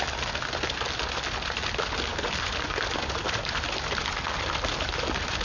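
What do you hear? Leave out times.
Garden pond fountain splashing steadily onto the water, a dense even patter of falling drops.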